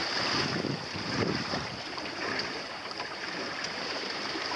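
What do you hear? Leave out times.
Steady rush of water along a sailboat's hull under way through light chop, mixed with wind.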